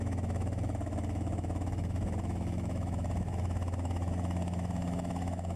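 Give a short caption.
Small helicopter's engine and rotor running with a steady low drone.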